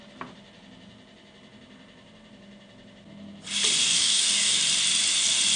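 Bathroom sink tap turned on, water running steadily into a ceramic washbasin. It comes in suddenly about three and a half seconds in; before that there is only faint room tone with a single small click.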